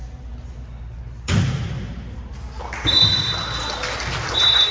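A single hard thud of a ball in a large gym hall, echoing, about one and a half seconds in. It is followed by spectator noise and a high steady tone that sounds twice, each time for under a second.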